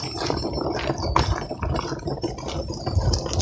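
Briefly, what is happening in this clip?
Footsteps and a pushed stroller's wheels crunching along a dirt-and-gravel trail: a stream of irregular clicks and scuffs.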